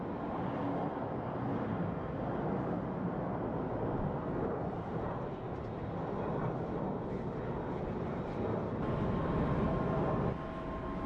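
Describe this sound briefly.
Boeing 777-300ER's GE90 jet engines running steadily as the airliner rolls out and taxis after landing, with a steady engine whine.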